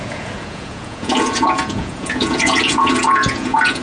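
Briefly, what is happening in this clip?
Liquid splashing and squelching as a soft wet lump is squeezed by hand over a metal basin.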